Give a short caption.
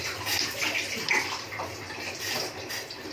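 Light clinks of a steel saucepan and spoon being handled on a gas stove, a few scattered taps.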